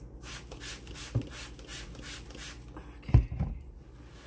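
Hands scrubbing an acorn squash with vegetable wash: a run of short, rough strokes, about three a second, with a single heavy knock about three and a half seconds in.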